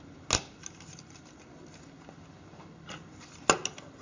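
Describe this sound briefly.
Plastic LEGO Technic parts clicking and clattering as the model is picked up and handled. It is a series of irregular sharp clicks and small ticks.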